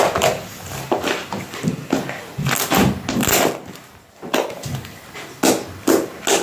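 Homemade white slime being kneaded and pressed by hand, giving irregular sharp clicks and pops, the loudest about three and a half seconds in.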